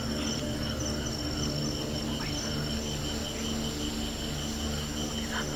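Night insects, crickets, chirping in a steady, rapidly pulsing chorus, over a low steady hum.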